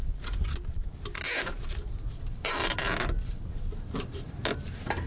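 Handling noise of a parking brake cable being worked along a car's underbody: two short scrapes, one about one and a half seconds in and a longer one about two and a half seconds in, over a steady low rumble.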